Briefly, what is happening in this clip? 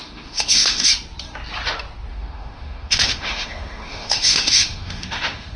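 Spring-loaded desoldering pump (solder sucker) being fired again and again while the flyback transformer's pins are desoldered from a CRT TV board.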